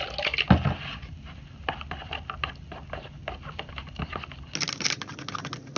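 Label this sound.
slime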